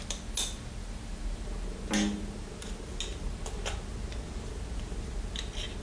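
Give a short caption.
Light, scattered clicks and ticks of a SRAM XX1 rear derailleur's cage, jockey wheel and bolt being handled and fitted together by hand.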